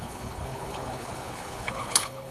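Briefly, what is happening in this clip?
Hands working the control cables and a plastic cable guide on a push mower's handle: scattered sharp clicks and rattles, over a steady low hum.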